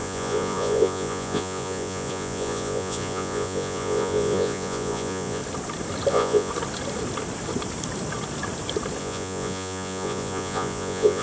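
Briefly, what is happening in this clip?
Underwater reef ambience heard through a camera housing: a steady hiss with many faint scattered clicks and crackles, and a few sharper ticks.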